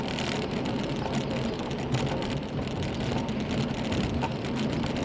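Steady rolling noise of a Trek Marlin 7 mountain bike ridden along a brick-paved footpath, heard from a camera mounted on the bike, with small rattles and ticks throughout.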